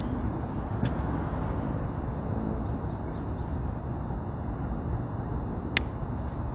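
Steady outdoor background noise with a low hum of distant road traffic, and a single sharp click about five and a half seconds in.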